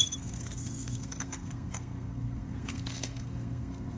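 Crushed oil shale being tipped into a glass Erlenmeyer flask: one sharp, ringing glass clink just after the start, then a few light rattles and clicks of small rock pieces against the glass, over a steady low hum.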